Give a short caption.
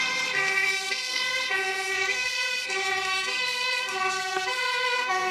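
Dutch fire engines passing with two-tone hi-lo sirens wailing, several sirens overlapping out of step, over truck engine and tyre noise.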